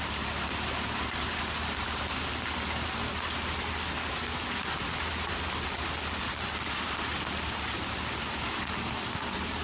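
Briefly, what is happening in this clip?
Steady rain falling on leaves and open water: an even hiss with scattered sharper drop ticks.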